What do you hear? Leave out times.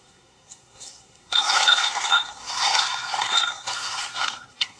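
Roasted mixed nuts clinking and rattling as they are taken by the handful from a bowl and dropped into baked tart shells.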